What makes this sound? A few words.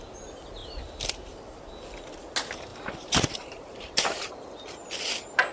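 impacts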